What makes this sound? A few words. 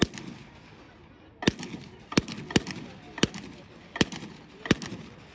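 bangs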